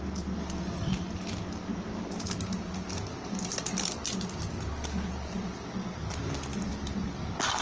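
Scattered clicks and taps of a white plastic surprise-egg capsule being handled and pried open, with one sharp plastic snap about seven and a half seconds in. A steady low hum runs underneath.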